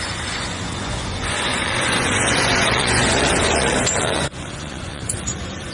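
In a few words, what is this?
vehicle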